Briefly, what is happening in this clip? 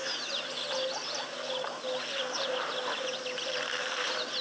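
Bush ambience of many small birds chirping and whistling over a steady insect trill.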